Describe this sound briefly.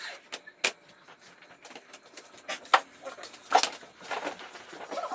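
Scattered sharp clicks and knocks as a person moves about a kitchen and handles things.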